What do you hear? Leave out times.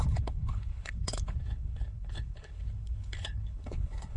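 Water poured from a stainless steel bottle into a metal cooking pot, among scattered clinks and knocks of the pot, lid and bottle being handled.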